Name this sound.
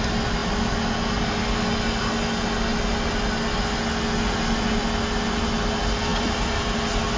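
train horn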